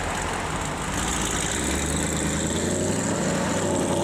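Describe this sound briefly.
Mercedes SLS AMG's 6.2-litre V8 running through an aftermarket Supersprint exhaust as the car drives past at low speed in traffic, with a deep engine note.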